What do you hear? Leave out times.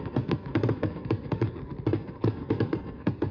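Fireworks display.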